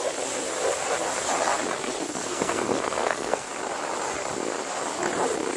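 Skis sliding and scraping over snow in a steady hiss, with wind rushing over the microphone as the skier moves.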